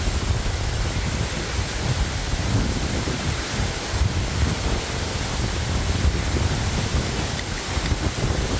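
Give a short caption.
Loud, steady rushing noise with a heavy low rumble that rises and falls unevenly: wind buffeting the microphone.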